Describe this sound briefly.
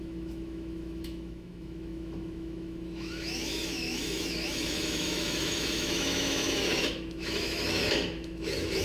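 Cordless drill boring holes through steel angle-iron brackets. The motor spins up and runs in several stop-start runs.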